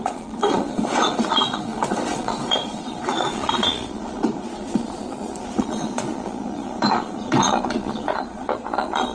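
Irregular clinks and knocks of glass and wooden crates being handled, some clinks ringing briefly.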